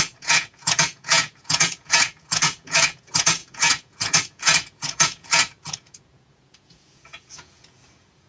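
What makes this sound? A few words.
clockwork toy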